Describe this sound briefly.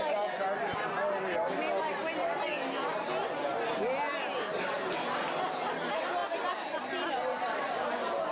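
Indistinct chatter of many guests talking at once in a large banquet room, a steady hubbub of overlapping conversation.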